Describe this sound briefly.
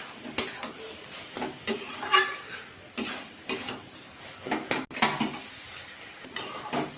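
Metal spatula scraping and stirring ash gourd with moong dal in a metal kadai, repeated irregular scrapes against the pan over the sizzle of the food cooking on the gas.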